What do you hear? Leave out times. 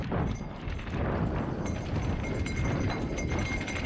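Mountain bike rolling down a rocky dirt singletrack: tyres crunching over dirt and loose stones, with the bike rattling over the bumps and a rough, uneven rush of noise.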